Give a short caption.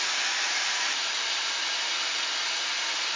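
Shark FlexStyle air styler running with its curling barrel attached on a hot setting, blowing a steady rush of air as a section of hair wraps around the barrel.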